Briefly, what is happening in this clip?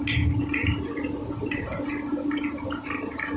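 Cat licking creamy paste from a squeeze-tube treat.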